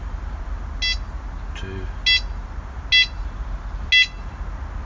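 ProLogic SMX bite alarm beeping five times, about a second apart, each beep louder than the last, as its button steps it through its five volume settings.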